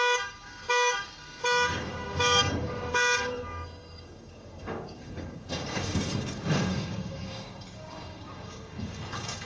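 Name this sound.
crossing bell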